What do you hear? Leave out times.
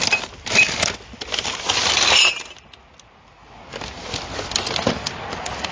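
Plastic carrier bags crinkling and plastic toys clattering as they are rummaged through and handled, in a dense run of clicks and rustles. After a short lull comes a steadier rustling noise with a low rumble and scattered knocks.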